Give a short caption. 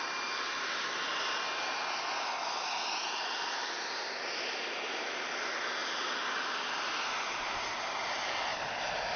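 Large-scale RC model of a Bell 47G-3B-1 helicopter in flight: engine and rotor sound rising and falling in pitch again and again as it flies back and forth, over a steady high whine.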